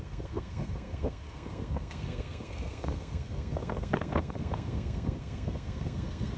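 Wind buffeting the microphone of a moving motor scooter: a heavy low rumble with irregular gusty pops, over the scooter's running engine.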